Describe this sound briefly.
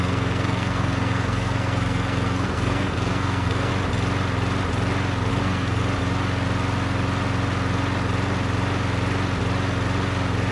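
MTD walk-behind lawn mower engine catching on the first pull and running steadily at one speed.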